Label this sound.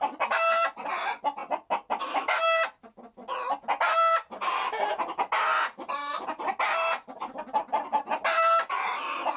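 rooster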